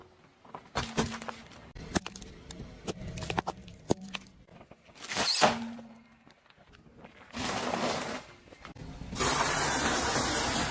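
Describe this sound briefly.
Car tyre rolling over and crushing objects on asphalt, in a run of separate short episodes: cracks, crunches and snapping, with two longer stretches of steady rushing noise.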